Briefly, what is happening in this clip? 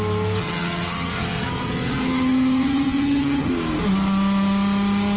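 Chevrolet Opala race car engine running hard at high revs.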